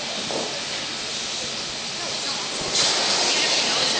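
Curling rink ambience: faint, distant voices of players on the ice over a steady hiss that gets louder about three seconds in.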